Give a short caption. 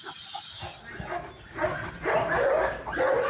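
Large mastiff-type dog barking several times in play.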